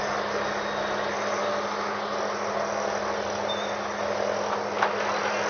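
Street traffic: auto-rickshaws and motor scooters passing, a steady wash of engine and tyre noise, with one short sharp knock a little past the middle.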